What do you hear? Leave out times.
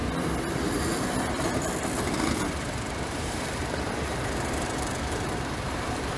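A Class 31 diesel-electric locomotive running as it pulls away along the track, its English Electric V12 diesel engine a steady low rumble.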